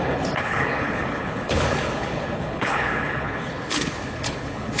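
A series of sharp clicks or knocks, evenly spaced about once a second, over a steady background hum.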